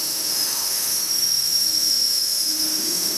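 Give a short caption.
Small radio-controlled model helicopter hovering, giving a steady high-pitched whine over a lower hum.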